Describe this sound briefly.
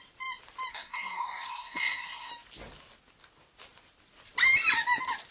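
A Yorkshire terrier whining in repeated runs of short, wavering high notes while nosing at a wrapped present. Brief scuffs and rustles of wrapping paper come between the runs.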